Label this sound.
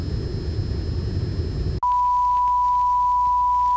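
test tone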